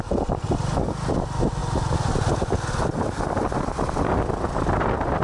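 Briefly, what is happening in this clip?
Motorcycle engine running on the move, with gusty wind buffeting the microphone.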